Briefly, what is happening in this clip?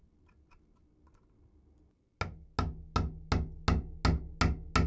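Hammer tapping a brass pin into a bench vise's spindle.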